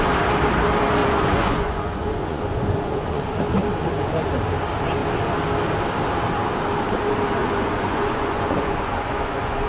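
Steady hum of a stationary passenger sleeper train's on-board equipment, with one constant tone. The busier station platform noise falls away about two seconds in, leaving the quieter sound inside the carriage corridor.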